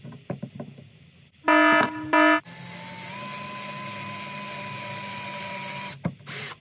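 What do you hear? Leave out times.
Light knocks and handling on a clamped wooden board.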